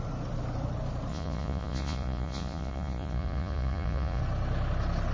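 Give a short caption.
Deutz-Fahr 4050E tractor engine running steadily as it pulls and drives a round baler through straw.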